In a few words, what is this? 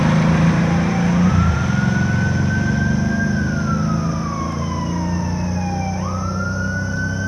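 siren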